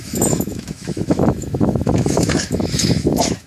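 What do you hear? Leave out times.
A Rottweiler puppy and a kitten tussling on a wooden deck: irregular scuffling and animal noises through most of it.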